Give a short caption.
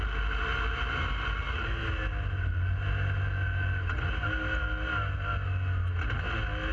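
Yamaha YXZ1000R side-by-side's three-cylinder engine running under way.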